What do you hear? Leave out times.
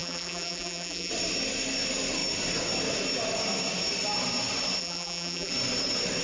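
Small quadcopter's motors and propellers running steadily in flight, a constant buzz with a high, steady whine on top.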